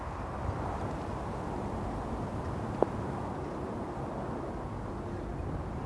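Steady low outdoor background noise with one short knock about halfway through.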